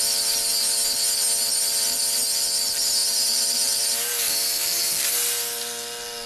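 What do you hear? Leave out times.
Electric power tool running and cutting metal in two long passes.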